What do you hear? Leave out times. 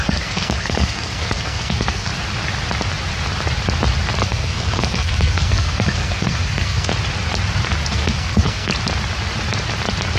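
Steady heavy rain falling on leaf litter and wet ground, a dense patter of drops over a continuous hiss.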